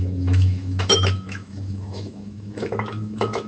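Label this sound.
cutlery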